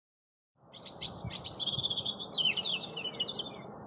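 A tit's high chirping calls, a quick run of short notes starting about a second in and trailing off near the end, over a faint steady outdoor background noise, played at normal speed.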